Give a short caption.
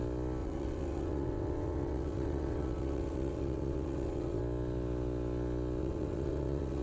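Honda Grom's 125 cc air-cooled single-cylinder four-stroke engine running under way at fairly steady revs, heard from on board, its pitch drifting slightly up and down.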